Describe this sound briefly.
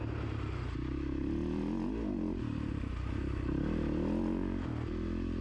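Husaberg FX450 dirt bike's single-cylinder four-stroke engine being ridden along a trail, its pitch rising and falling over and over as the throttle is opened and closed.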